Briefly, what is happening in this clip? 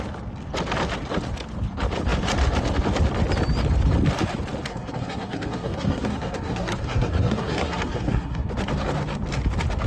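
Battery-powered ride-on toy truck driving over rocky gravel, its hard plastic wheels crunching on the stones.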